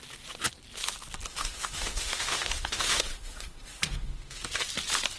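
Paper crinkling and rustling as a yellow padded mailer is slit open with a knife and the paper inside is pulled out and handled, with a couple of sharp taps about half a second in and near the middle.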